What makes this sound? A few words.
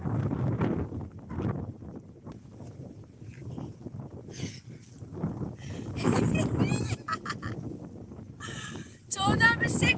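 wind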